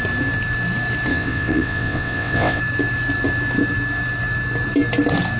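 Pot of water at a rolling boil as chunks of eggplant, okra and other vegetables are dropped in, giving soft splashes and scattered knocks, the sharpest about four and a half seconds in, over a steady low hum.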